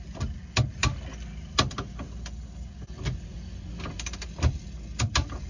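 Half-inch-drive torque wrench ratcheting and clicking as the hitch's side bolts are tightened to 40: a string of sharp, irregularly spaced metallic clicks, with a steady low rumble underneath.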